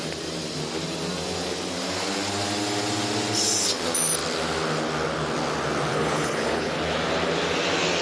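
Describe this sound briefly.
Speedway motorcycles' 500cc single-cylinder engines revving.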